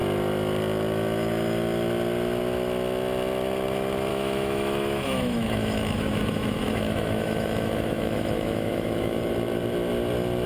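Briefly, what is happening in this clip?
Small motorcycle engine pulling hard.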